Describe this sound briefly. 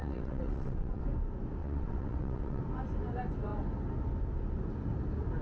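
Cabin sound inside a Class 450 Desiro electric multiple unit pulling away and picking up speed.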